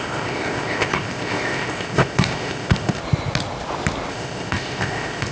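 A football being juggled: sharp, irregular thumps of the ball against foot and knee, about eight touches.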